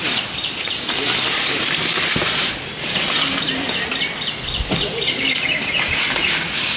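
A fabric duffel bag being handled in a car boot: scattered rustles and a few soft knocks as it is shifted about, over faint outdoor background noise.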